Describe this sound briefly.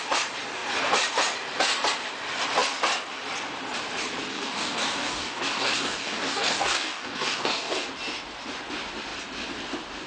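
Freight train of open wagons rolling past, its wheels clicking over the rail joints.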